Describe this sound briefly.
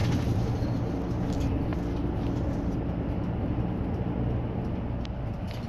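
Diesel low-floor city bus running along the road, heard inside the cabin: a steady engine drone with road noise, and a few faint clicks.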